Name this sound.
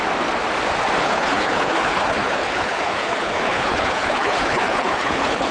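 waves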